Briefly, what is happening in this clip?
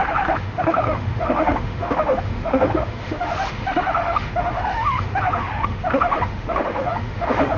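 Abyssinian guinea pig calling while being stroked.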